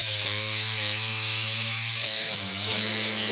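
Electric razor buzzing steadily as a man shaves his head, heard over a video-chat connection. The buzz wavers a little in pitch as it runs.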